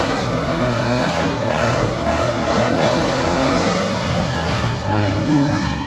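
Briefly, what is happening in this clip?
V8-engined Ford Granada doing a burnout: the engine is held at high revs while the spinning rear tyres squeal and smoke. The wavering pitch holds steady, loud.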